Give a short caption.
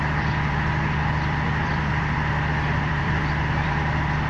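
Steady low diesel engine hum from a standing train idling, unchanging in level.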